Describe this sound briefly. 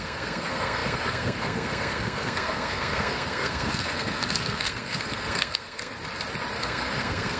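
MF 205 sugarcane harvester and its Massey Ferguson tractor running while cutting cane.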